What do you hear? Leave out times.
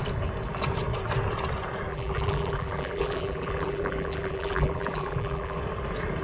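Slidefox NT electric kick scooter riding over rough road: a steady motor whine over tyre and road rumble, with the deck rattling lightly now and then.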